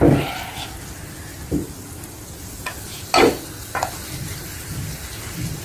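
Grated potato, zucchini and egg mixture frying quietly in oil in a nonstick pan. A fork clinks and scrapes against the pan a few times, sharpest about a third of half a second in and again about three seconds in.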